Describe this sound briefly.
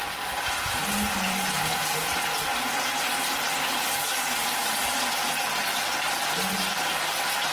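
Anchovies coated in chilli masala sizzling in hot oil as they shallow-fry in a kadai.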